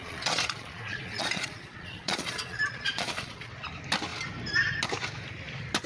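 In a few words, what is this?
hoe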